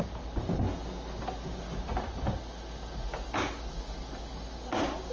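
Plastic clicks and knocks as a Bauer shop vac's lid and motor head are fitted back on and its latches and handle are worked, the sharpest knock near the end; the vacuum motor is not running.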